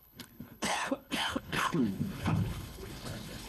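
A person coughing, three quick coughs in a row a little over half a second in, followed by a weaker cough or throat clearing.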